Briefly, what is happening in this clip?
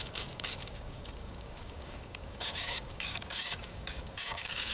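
Steel knife blade scraping wood and a ferro rod in quick, uneven strokes, shaving tinder to light a fire.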